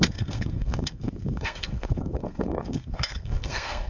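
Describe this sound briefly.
Footsteps crunching on loose stones and gravel, descending a rocky mountain trail.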